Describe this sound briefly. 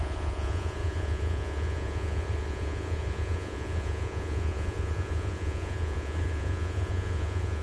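John Deere tractor engine running steadily under load, pulling a Joskin slurry tanker while spreading slurry through a trailing-shoe boom.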